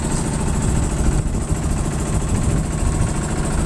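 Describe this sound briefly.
Engine on a bagang lift-net fishing boat running steadily, with a low even drone.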